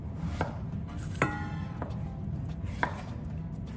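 Chef's knife peeling the skin off a piece of breadfruit on a wooden cutting board: three sharp knocks of the blade against the board, the second with a short ringing after it.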